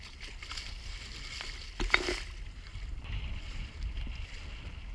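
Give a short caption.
Waves breaking against the bow of a small wooden sailing dinghy, sending spray over the boat in four short splashes.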